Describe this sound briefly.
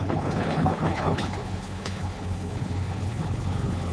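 Kobelco Yutani SK045 mini excavator's diesel engine running steadily under hydraulic load while clearing trees and brush.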